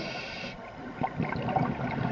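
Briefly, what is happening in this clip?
Scuba regulator breathing underwater: a short hiss on each inhale.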